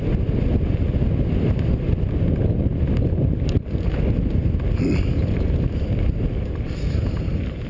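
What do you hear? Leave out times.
Mountain bike rolling fast down a rocky dirt trail: steady tyre rumble, chain and frame rattle and wind on the microphone.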